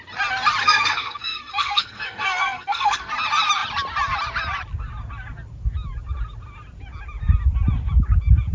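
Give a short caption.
A flock of birds calling.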